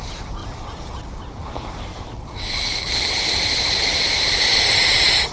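Baitcasting reel being cranked to retrieve the lure, its gears giving a steady high whir for about three seconds, starting about halfway in and cutting off sharply, over a low steady background rumble.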